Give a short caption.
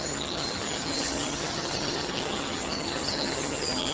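Tropical rainforest ambience: a steady high insect drone with many short bird chirps and calls over an even background hiss.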